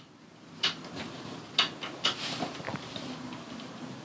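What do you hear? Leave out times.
Scattered light clicks and taps, about half a dozen spaced irregularly, as a black locking knob is threaded by hand into the hole in a metal table pole.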